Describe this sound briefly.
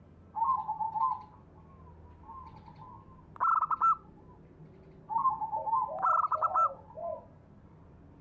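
Zebra dove (perkutut) calling.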